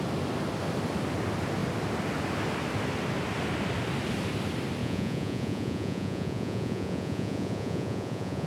Soundscapes > Nature
Ambiance Ocean Ribeira Grande Loop Stereo 01
Ocean - Close/Medium Recording - Loop Recorded at Ribeira Grande, São Miguel. Gear: Sony PCM D100.
ambience, azores, coastal, environmental, fieldrecording, foam, loop, natural, nature, ocean, portugal, relaxation, saomiguel, sea, seaside, shore, soundscape, stereo, surf, water, waves